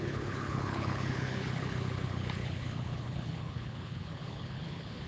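A motor vehicle's engine hum going past, louder in the first couple of seconds and then fading away.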